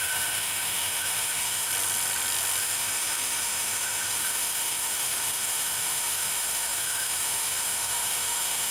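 Electric vacuum pump running steadily, pulling a vacuum on a sealed glass jar: a loud, even hiss over a constant low hum.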